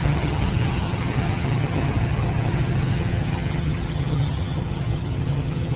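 Steady city street traffic on a rain-wet road: tyres hissing on the wet surface, with a heavy low rumble.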